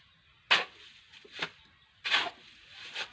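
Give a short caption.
Metal shovel scraping and scooping through a gritty sand and cement pile on the ground.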